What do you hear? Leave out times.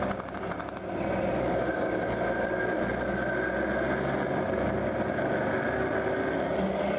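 Tracked armoured vehicles, Type 74 tanks and a Type 89 infantry fighting vehicle, driving past close by with their diesel engines running loudly and steadily.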